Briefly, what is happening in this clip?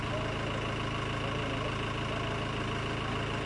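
Pickup truck engine idling steadily, with faint voices in the background.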